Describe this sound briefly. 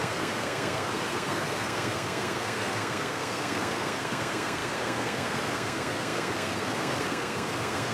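Waterfall and rapids rushing, a steady, even noise of falling water.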